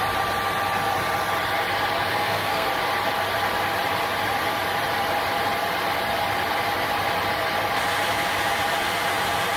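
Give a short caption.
Hand-held hot-air blower running steadily, a constant motor whine over rushing air. It is being used to heat-test a combined CO and heat fire detector until it goes into alarm.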